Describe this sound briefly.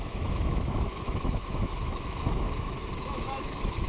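Scania truck's diesel engine running as the truck pulls slowly out of its parking bay.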